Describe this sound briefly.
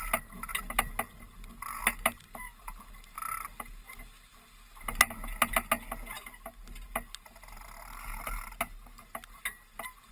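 Water rushing and splashing along the hull of a 420 sailing dinghy under way, with irregular sharp slaps of waves against the boat over a steady low rumble.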